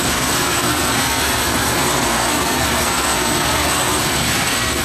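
Industrial brush sanding machine running, its abrasive brush rollers spinning with no board under them, giving a steady dense rushing noise with a thin high whine over it.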